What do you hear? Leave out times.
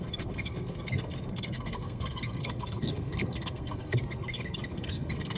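Ride in an open electric resort buggy.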